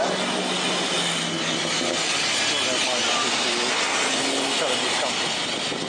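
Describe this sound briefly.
1908 GWR steam rail motor No. 93 pulling away.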